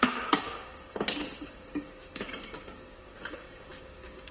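Hand tools and metal engine parts clinking and knocking together during an engine teardown: a quick run of sharp clinks in the first second and a half, then a few scattered ones, over a faint steady hum.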